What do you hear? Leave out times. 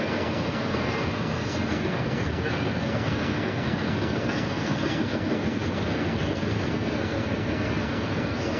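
BNSF double-stack intermodal freight train rolling past, its loaded well cars making a steady rumble of wheels on rail with scattered clicks and clanks.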